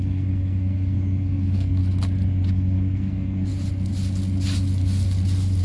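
Steady low hum with a few light clicks and rustles about one and a half seconds in and again near the middle.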